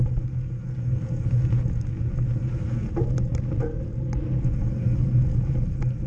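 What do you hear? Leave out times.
Ride noise from a camera mounted on a mountain bike rolling along a gravel forest road and dirt singletrack: a steady rush of wind and tyre roll with a low hum, broken by scattered clicks and knocks as the bike goes over bumps.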